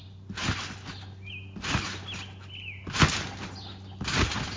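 Trampoline mat and springs thudding with each bounce: four landings about a second apart, the loudest a little past the middle. Small birds chirp between them.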